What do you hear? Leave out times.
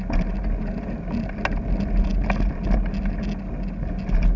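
Mountain bike riding over a gravel trail: tyres crunching on loose stones and the bike rattling in scattered clicks, over a steady low rumble of wind on the microphone.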